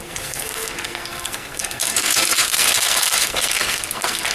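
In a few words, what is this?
wax paper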